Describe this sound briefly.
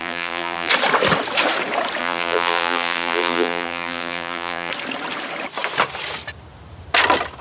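Sharp knocks and rustling from rice straw being handled.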